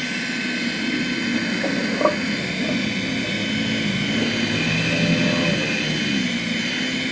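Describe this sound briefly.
Small handheld hair dryer running, a steady rush of air with a high fan whine, aimed at the back of a motorcycle mirror.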